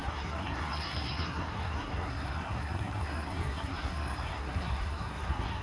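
Steady low outdoor rumble with a few faint, short bird chirps; one thin high call comes about a second in.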